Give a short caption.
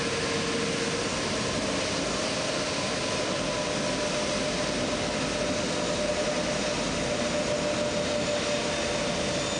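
Airbus A380's four turbofan engines running at taxi power as the airliner rolls slowly past: a steady, loud jet rush with a whining tone that shifts in pitch.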